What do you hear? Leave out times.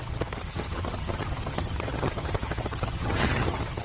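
Steady rain pattering on an open umbrella held overhead, with a low rumble underneath.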